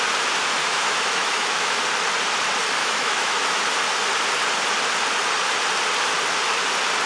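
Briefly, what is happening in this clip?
River water running fast over a shallow, rocky riffle: a steady, even rush of flowing water with no breaks.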